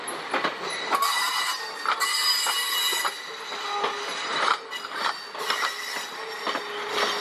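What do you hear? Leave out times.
Passing train of railroad cars, steel wheels squealing on the rails in high tones that come and go, over frequent clicks and clacks from the running gear and rail joints.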